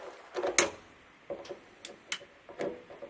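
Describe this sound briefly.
Flathead screwdriver turning the slotted brass drain valve of an electric water heater to open it and let pressure out into the hose: scattered metal clicks and short scrapes.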